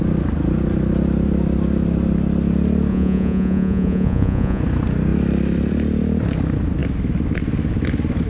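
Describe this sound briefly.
Dirt bike engine running at low speed as the bike is ridden slowly through the pits.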